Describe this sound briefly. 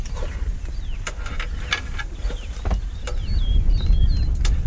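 Lions feeding on a wildebeest carcass: irregular cracks and clicks of tearing and chewing over a steady low rumble.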